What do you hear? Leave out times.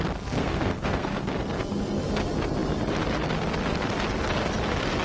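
Heavy wind noise on the microphone over a steady low motor drone that wavers slightly in pitch, like a motorboat out on the water.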